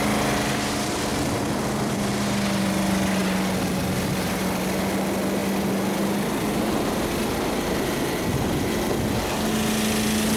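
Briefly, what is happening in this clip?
Jet boat's 458 Chevy V8 running steadily under way, its engine note holding with small rises and dips, over the rush of water and wind.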